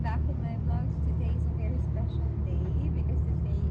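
Voices talking over a loud, steady low rumble of outdoor street noise.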